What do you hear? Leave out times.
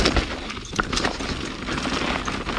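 Mountain bike descending a rough natural dirt trail: continuous rumble and hiss of the ride, broken by frequent irregular knocks and rattles as the bike hits bumps and roots.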